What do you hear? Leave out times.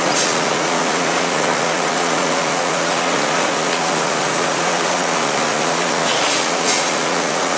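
Lead cathode casting machine running: a steady mechanical hum over a loud hiss.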